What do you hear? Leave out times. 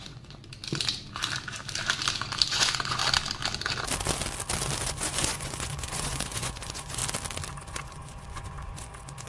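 Fading piano notes.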